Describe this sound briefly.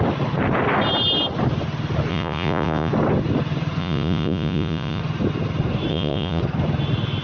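Motorbike engine running steadily at cruising speed, with wind and road noise rushing over the microphone.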